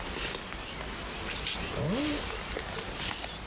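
Spotted hyenas at a piece of meat: a few sharp clicks and snaps, and about one and a half seconds in one short rising call from a hyena, over a steady high hiss.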